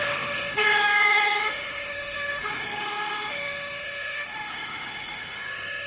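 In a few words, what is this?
fire engine siren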